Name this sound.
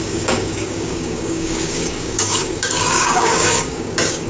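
cooking pan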